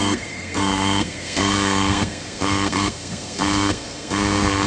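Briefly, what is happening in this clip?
Marcopolo MP 100i dot peen marking machine hammering characters into a steel shaft: its marking pin strikes in short buzzing bursts with brief pauses between them.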